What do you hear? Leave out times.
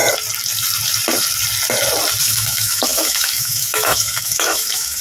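Chopped onions sizzling in hot oil in a kadai, loud just after they go in and slowly dying down.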